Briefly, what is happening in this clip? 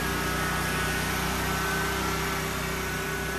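Riding mower engine running steadily under load while pushing leaves with a front-mounted leaf plow.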